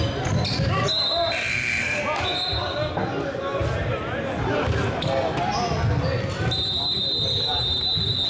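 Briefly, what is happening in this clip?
Basketballs bouncing on a hardwood court amid players and spectators talking and shouting in a large gym hall.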